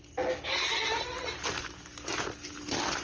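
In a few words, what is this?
goat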